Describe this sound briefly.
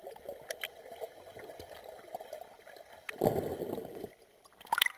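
Water gurgling and sloshing around a waterproof camera as it goes under the surface of a swimming pool, with many sharp clicks and knocks on the housing.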